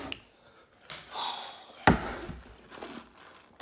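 Handling noises and rustling, with one sharp knock about two seconds in and a few lighter knocks near the end.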